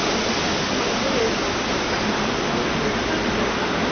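Steady rushing street noise: an even hiss with no distinct events standing out.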